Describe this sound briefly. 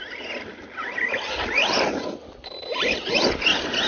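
Arrma Senton RC truck's electric motor whining up in pitch in two bursts of throttle.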